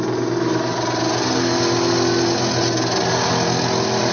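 Metallographic abrasive sectioning saw running just after start-up, spinning its aluminum oxide resin-bonded cutoff wheel while coolant sprays through two hoses onto the blade. A steady machine hum under a hiss of spray.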